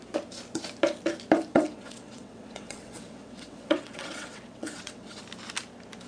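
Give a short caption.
A metal spoon tapping and scraping against a stainless steel mixing bowl while scooping out thick maple candy mixture, in three short runs of quick clinks, the first with a brief ring from the bowl.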